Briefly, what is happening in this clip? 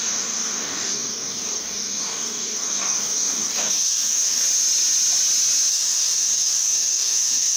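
CNC plasma cutting torch arcing through metal plate.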